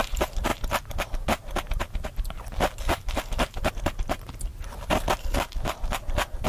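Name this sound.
chewing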